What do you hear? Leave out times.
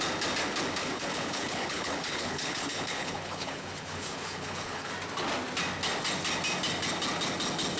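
Hydraulic breaker hammer on an excavator pounding concrete in a rapid, steady rhythm, with the machine's diesel engine running underneath.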